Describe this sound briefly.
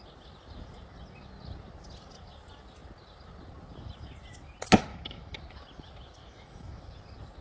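Slingshot shots.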